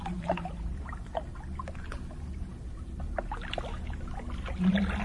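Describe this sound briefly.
Water lapping and trickling against a wooden rowboat on calm water: small irregular splashes and drips over a low steady hum, with a low tone that comes and goes.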